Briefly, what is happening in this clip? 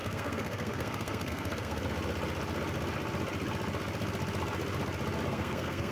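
Small engine driving an organic-waste chopper, running steadily with a fast, even beat as it shreds material into mash.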